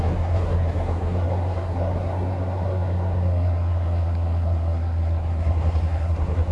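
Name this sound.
diesel engine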